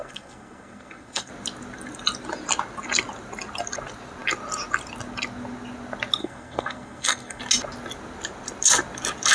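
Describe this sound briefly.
Close-miked chewing and biting as someone eats catfish and rice by hand: a string of short clicks and smacks.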